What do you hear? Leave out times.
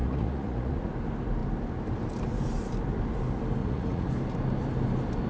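Car driving along a street, heard from inside the cabin: a steady low rumble of engine and tyres.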